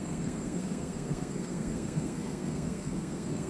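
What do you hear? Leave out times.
Steady outdoor ambience: an even low rumble with a continuous thin, high insect drone over it.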